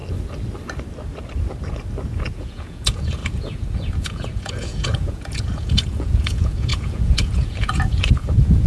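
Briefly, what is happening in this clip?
A person eating noodle soup with close-up chewing and slurping and many short, sharp clicks.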